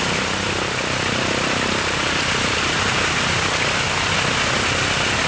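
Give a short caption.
Ilyushin Il-14's Shvetsov ASh-82T radial piston engine running steadily just after being started, its propeller turning.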